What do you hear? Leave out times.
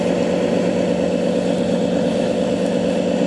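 RC model MAN truck driving slowly with a steady engine-like drone.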